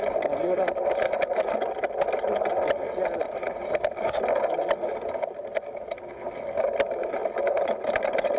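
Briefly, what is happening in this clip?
Mountain bike ridden over bumpy grass and dirt, heard through an action camera mounted on the bike: a steady rough rushing noise with many rattling clicks from the bike and mount.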